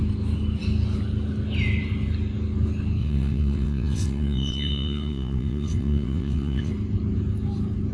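Steady low motor hum, like an engine or generator running at an even speed. A few faint bird calls over it: a quick falling note about a second in and short high whistles about four seconds in.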